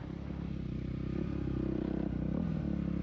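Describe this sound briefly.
Suzuki RM-Z250 four-stroke single-cylinder dirt bike engine being ridden, its pitch sweeping up again and again under throttle and dropping back between pulls.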